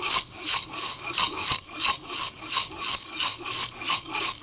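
Rhythmic rasping rub, about three strokes a second, picked up by an underwater camera being towed while trolling. It is the sound of the rig's snap swivel and line hardware working against the camera housing as it moves through the water.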